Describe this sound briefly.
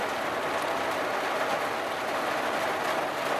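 Rain falling steadily on a vehicle's windshield and roof, heard from inside the cab as an even, unbroken patter.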